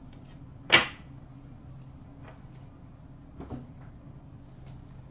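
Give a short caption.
Hockey trading cards and their packs being handled and stacked on a glass counter: a run of irregular light clicks, taps and rustles.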